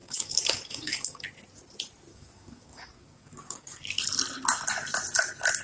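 Hot lemon tea poured through a plastic mesh strainer into a glass tumbler, a trickling splash. The pour stops about a second in, and a second pour into another glass starts about three seconds in.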